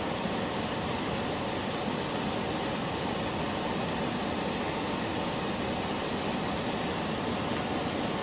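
Steady rushing air from a 2011 Ram 1500's climate-control blower running inside the cab.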